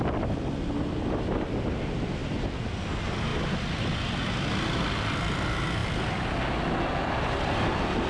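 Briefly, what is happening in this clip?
Wind buffeting the microphone on a moving motorbike taxi, with road and traffic noise underneath.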